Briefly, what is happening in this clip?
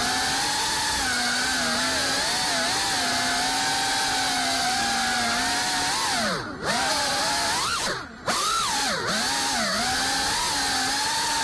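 FPV quadcopter's brushless motors and propellers whining, the pitch wavering up and down with the throttle.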